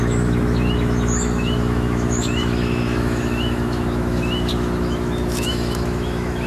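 A steady low hum with several pitched layers, the loudest sound, under short rising chirps that repeat roughly once a second.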